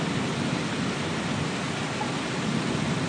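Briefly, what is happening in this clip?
Steady rain falling hard, an even hiss throughout. Low rumbles of thunder swell and fade several times over it.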